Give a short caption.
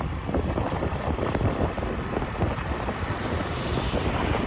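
Motor vehicle running along the road, its engine and tyre noise mixed with gusty wind buffeting on the microphone.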